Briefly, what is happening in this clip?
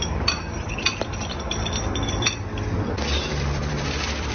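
A metal fork clinking against a ceramic bowl while a soy-and-sesame sauce is stirred: a handful of sharp clinks.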